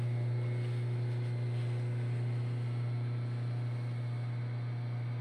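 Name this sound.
motor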